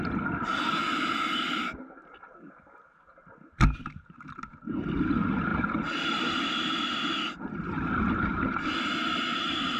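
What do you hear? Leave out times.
A diver breathing slowly and heavily through a mouthpiece.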